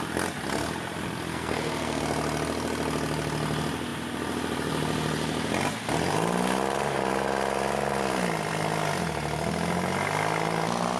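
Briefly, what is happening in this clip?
Kubota L3608 tractor's three-cylinder diesel engine, on a loud aftermarket exhaust, working hard while pushing soil. Its speed sags and picks up again many times.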